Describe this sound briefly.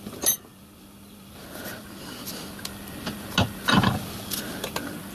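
Irregular small metallic clicks and taps as pliers, a steel wood screw and thin stainless steel wire are handled against a steel bench vise while the wire is wound into a tiny coil spring.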